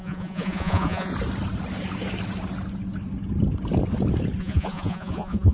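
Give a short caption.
Water rushing and splashing along the hull of a moving sailboat, in irregular surges as the bow wave breaks. Under it runs a steady low hum.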